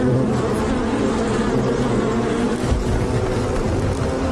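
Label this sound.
bee swarm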